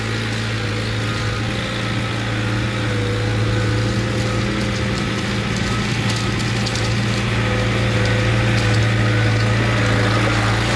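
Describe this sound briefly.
John Deere 110 backhoe loader's diesel engine running steadily under load while it pulls a three-point-hitch spring-tine cultivator through rocky soil.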